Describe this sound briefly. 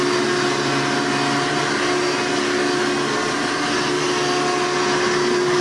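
Red Hoover Encore Supreme upright vacuum cleaner running steadily while pushed over carpet, a continuous motor hum.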